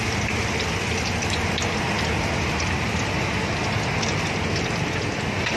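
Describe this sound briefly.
Scattered clinks and clatters of metal cooking utensils, a wire strainer and tongs against a large frying pot and metal trays, over a steady background hiss and hum.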